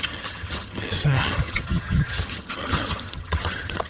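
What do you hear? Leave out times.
Footsteps through dry grass and over dry ground: a handful of separate, uneven steps and crackles.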